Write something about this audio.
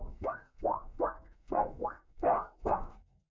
Sound effects > Other
Plastic Sheet Wobble
The wobbling sound of a plastic sheet being wiggled back and forth.